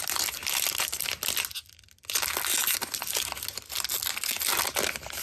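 Foil Pokémon booster pack wrapper being torn open and crinkled by hand, a dense crackling with a short pause about two seconds in.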